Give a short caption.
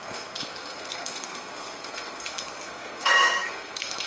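Steady rain.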